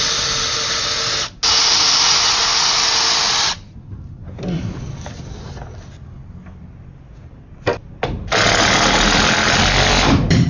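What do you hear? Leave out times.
Cordless drill driving screws into wooden brace lumber.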